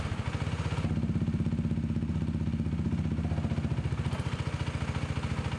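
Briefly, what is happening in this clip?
KTM 250 Duke's single-cylinder engine running without its stock silencer fitted, loud and raw from the open pipe, with the engine speed stepping up and back a few times.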